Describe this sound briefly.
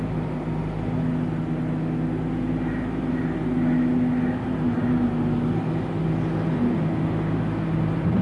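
Doosan DX140 wheeled excavator's diesel engine running under load as it digs and swings, the engine note shifting as the hydraulics work.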